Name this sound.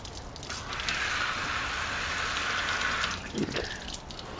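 water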